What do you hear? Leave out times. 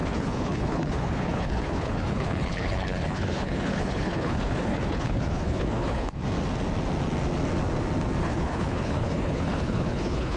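Beta 300 RR two-stroke enduro motorcycle engine running hard at racing speed.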